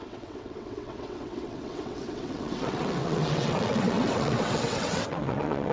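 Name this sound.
steam train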